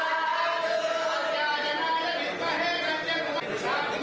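A group of voices singing together in long held notes, with chatter mixed in.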